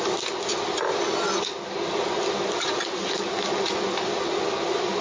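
Scattered light clicks and taps of small metal parts being handled, with a steady low hum underneath, as heatsink paste is applied and the laptop's copper CPU heatsink is set back into place.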